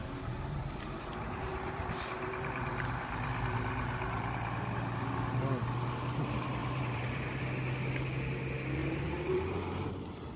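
Hyundai 4.5-ton dump truck's diesel engine running steadily under load while it tips and moves off. Its note rises about eight and a half seconds in, then fades as the truck pulls away.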